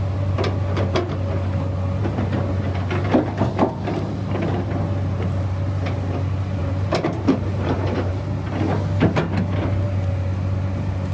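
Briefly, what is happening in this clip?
A vehicle engine running steadily.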